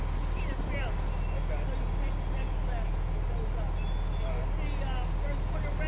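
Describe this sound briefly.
A 2000 Freightliner FLD 112 semi truck's diesel engine idling steadily, heard from inside the cab with the door open, under people talking.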